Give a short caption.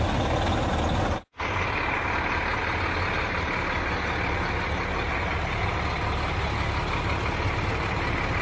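Fire truck's diesel engine idling steadily, a deep, even low rumble.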